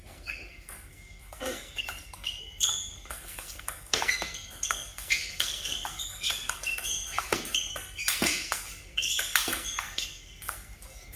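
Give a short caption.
Table tennis ball clicking rapidly off paddles and the table in a rally, with short high squeaks of shoes on the court floor between the hits.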